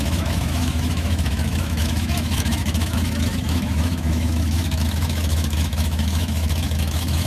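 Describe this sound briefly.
Big-block Chevy V8 in a Monte Carlo drag car idling.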